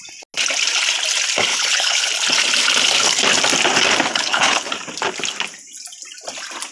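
Water splashing and streaming off a large plastic toy truck lifted out of a shallow paddling pool, loudest about three and a half seconds in. It dies down to quieter sloshing about five and a half seconds in.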